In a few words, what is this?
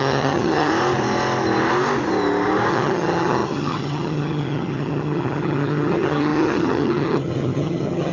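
race car engine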